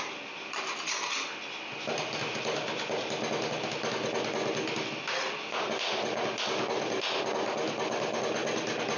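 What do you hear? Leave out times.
Two metal spatulas chopping and scraping ice cream on a steel cold plate: a fast, continuous metallic clatter of blade strikes, broken by a few short pauses.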